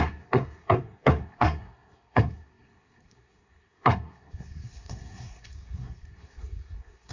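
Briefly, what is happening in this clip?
A knife chopping on a wooden board: scattered knocks.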